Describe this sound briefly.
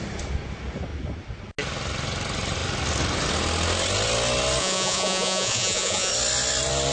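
Small GX35-type four-stroke brush-cutter engine on a mini boat motor running.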